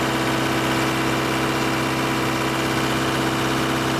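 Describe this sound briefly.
1987 Case 580 Super E backhoe's engine running steadily at idle while the loader's hydraulic control levers are worked to circulate freshly changed hydraulic oil.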